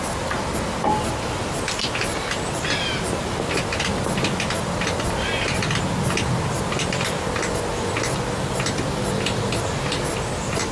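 Pistol-grip grease gun being pumped into a backhoe pin's grease fitting: a string of light, irregular clicks from the lever as grease is forced in.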